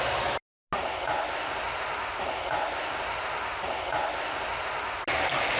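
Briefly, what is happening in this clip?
Oil and sauce sizzling and bubbling in a nonstick wok, with fried pork ribs in the sauce.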